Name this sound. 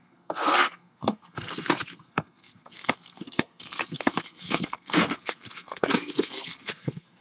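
shrink wrap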